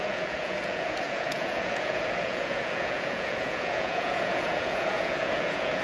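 Football stadium crowd: a steady wash of thousands of fans' voices blended together, growing a little louder in the second half.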